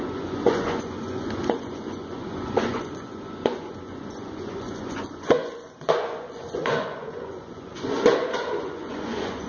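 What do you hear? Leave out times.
Plastic frisbee knocking and scraping on a concrete floor as a broom pushes it and a dog noses at it.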